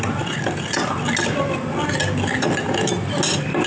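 Metal spoon stirring salt into water in a small stainless steel bowl, clinking irregularly against the bowl's sides and bottom as the salt dissolves.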